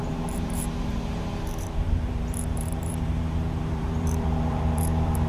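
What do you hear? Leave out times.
Insects chirping in short, high, irregular bursts over a steady low hum.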